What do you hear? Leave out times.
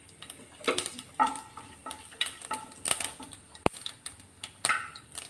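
Tempering spices (mustard seeds and dals) crackling and popping in hot oil in a steel kadai, in scattered irregular clicks, while a wooden spatula stirs and scrapes them against the pan.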